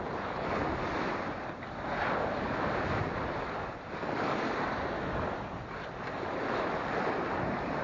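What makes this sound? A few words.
waves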